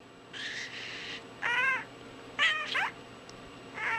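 A raspy, hissing sound, then a cat meowing twice in short calls about a second and a half and two and a half seconds in. The second meow falls in pitch.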